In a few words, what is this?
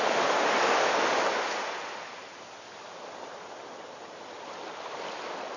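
ocean waves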